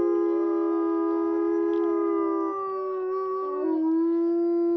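Several timber wolves howling together in chorus: long, steady, overlapping howls at different pitches. The lowest howl drops a little in pitch about three seconds in, then rises again about a second later.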